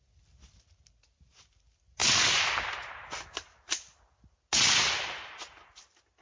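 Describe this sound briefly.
Suppressed short-barreled AR-15 firing.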